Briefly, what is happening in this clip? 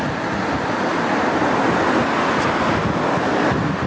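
Road traffic passing on a multi-lane highway.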